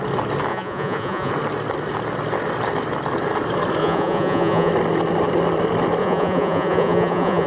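Scarlett hand blender motor running on its chopper bowl attachment, its blades mincing raw chicken with tomato and green chilli. A loud, steady whir with a hum that settles to a steadier pitch about halfway through.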